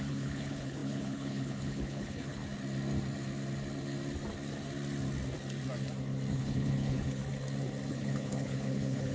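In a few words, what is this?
car engine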